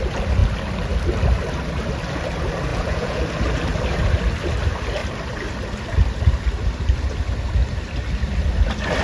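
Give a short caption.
Water swishing and lapping in the wash of a canal cruiser passing under electric motor power, with no engine note standing out, and a gusty low rumble of wind on the microphone.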